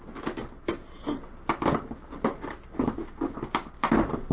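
Cardboard box and its packaging being handled and rummaged through: irregular rustles, scrapes and knocks, with a louder knock about four seconds in.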